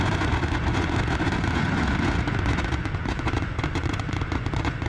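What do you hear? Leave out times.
Aerial fireworks in a dense, continuous barrage: many shells bursting at once with rapid cracks and low booms and no break between them, the grand finale of the show.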